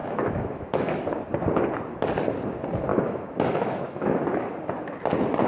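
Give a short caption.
Many fireworks and firecrackers going off at once.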